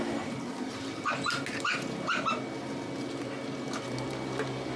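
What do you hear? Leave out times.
A dog whining in a long drawn-out tone.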